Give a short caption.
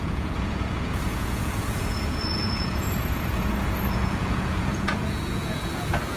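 Scania OmniCity double-decker bus pulling in to a stop, its diesel engine running with a steady low rumble.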